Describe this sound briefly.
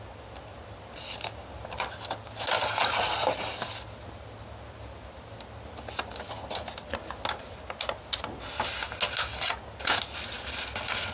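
A square of origami paper being folded by hand on a table.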